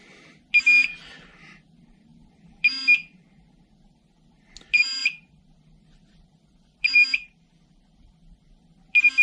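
TOPTES CT-580 portable carbon monoxide detector sounding its alarm: five short, high double beeps about two seconds apart. It is warning of raised carbon monoxide from smoke held near its sensor, the reading around 150 ppm.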